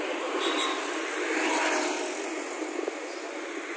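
Outdoor street traffic noise, with a passing vehicle that swells to its loudest about two seconds in and then fades.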